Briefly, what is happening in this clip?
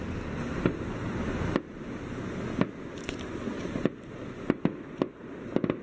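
Fireworks display.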